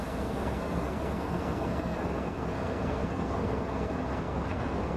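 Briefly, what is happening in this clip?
CN freight train's diesel locomotives running and its tank cars rolling on the rails, a steady rumble with clickety-clack from the wheels.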